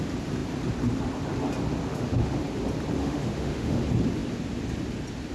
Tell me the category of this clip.
Sound effects > Natural elements and explosions